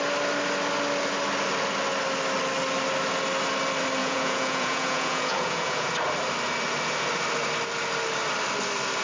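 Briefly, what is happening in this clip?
New Holland T7 tractor engine running while a Fliegl Gigant push-off trailer unloads chopped maize.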